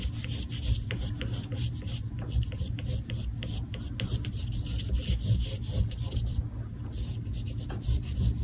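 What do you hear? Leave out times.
Black oil pastel stick rubbing and scratching across drawing paper in a faint, continuous run of short strokes.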